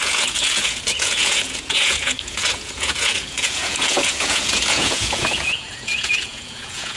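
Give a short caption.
Evening insects chirping steadily.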